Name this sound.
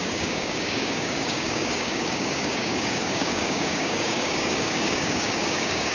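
river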